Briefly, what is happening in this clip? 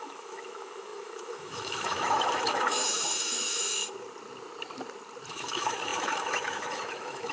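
Scuba diver breathing through a regulator underwater.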